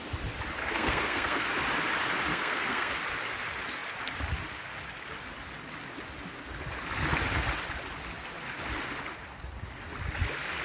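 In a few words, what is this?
sea waves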